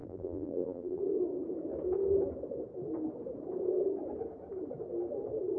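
A flock of domestic pigeons cooing, many low coos overlapping without a break.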